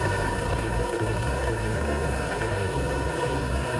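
A drill press motor running with a steady whine and low rumble while its bit bores into a pine board.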